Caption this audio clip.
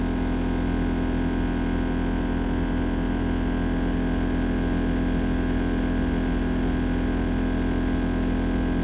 Sound effects > Objects / House appliances
ELECBuzz refrigerator buzz constant turns off vibrating noise ECG FCS2
The refrigerator cooling makes a peculiar vibrating noise
buzz, constant, off, refrigerator, turns, vibrating